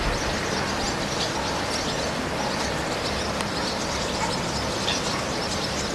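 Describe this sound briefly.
A flock of starlings calling: a faint, continuous chatter of many short high chirps over low outdoor background rumble.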